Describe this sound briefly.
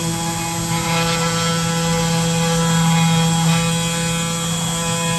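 Spindle motor of a 3018 desktop CNC router running steadily, its V-bit engraving lettering into a fibreglass FR4 circuit board.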